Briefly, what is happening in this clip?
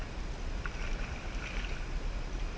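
Kayak paddles dipping and splashing in calm water with the inflatable kayaks gliding.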